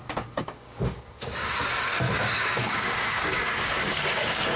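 A few knocks and clicks, then tap water starts running about one and a half seconds in and pours steadily into a utility sink to rinse a coiled copper wort chiller.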